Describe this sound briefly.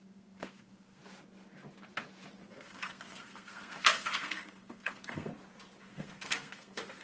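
Handling noises as a steel PC case is turned upright and set down on a table: scattered knocks and bumps with brief rustling.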